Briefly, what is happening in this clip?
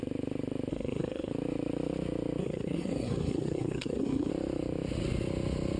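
Husqvarna TE511 dirt bike's single-cylinder four-stroke engine running on the trail, its speed rising and falling a little with the throttle. A few sharp clicks break in, spread out across the stretch.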